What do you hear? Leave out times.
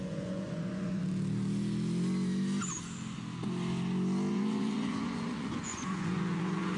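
Porsche 911 Carrera flat-six revving up and down hard through tight corners, with tyres squealing.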